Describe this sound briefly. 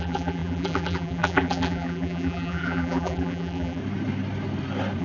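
Plastic bubble wrap crinkling, with light knocks and clicks as an induction cooktop is handled and turned over.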